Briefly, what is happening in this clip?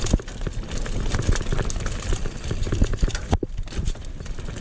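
Mountain bike rattling and clattering at speed over a rough, stony dirt trail: a dense run of knocks from the frame, chain and tyres over a steady low rumble of wind on the action camera's microphone.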